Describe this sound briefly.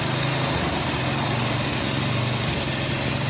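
Kubota TRS30 tiller's small engine running steadily.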